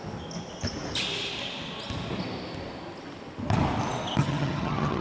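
Indoor futsal game on a wooden court: sneakers squeak in short high chirps, and the ball is struck with sharp thuds, about a second in and twice near the end, the last two the loudest. Players' voices call out briefly.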